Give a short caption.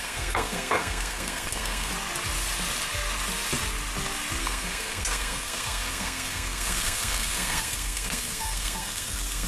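Eggplant and onion pieces sizzling in hot oil in a frying pan as they are tossed with chopsticks to coat them in the oil, with a few sharp clicks of the chopsticks against the pan.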